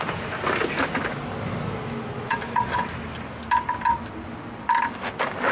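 Loose steel lug nuts clinking against each other and against metal, a scatter of light metallic clinks that ring briefly. Near the end there is a louder scuffing noise.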